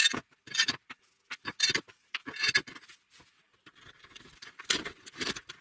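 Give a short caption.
Steel parts and fasteners being handled and fitted at a wooden bench: irregular clinks, taps and scraping of metal plates, bolts and nuts. A cordless drill runs in a few short bursts.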